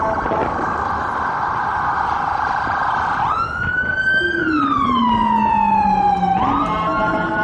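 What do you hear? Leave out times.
Emergency vehicle siren.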